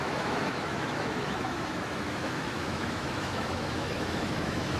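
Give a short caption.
Mercedes-Benz SLS AMG's V8 engine running steadily as the car drives past in city traffic, mixed with the sound of a passing tram and other traffic; no sharp revving.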